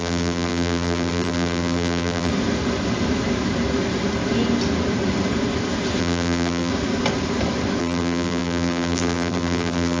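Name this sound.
frying food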